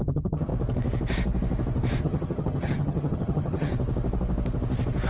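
A low, steady pulsing drone with short hissy sounds about once a second.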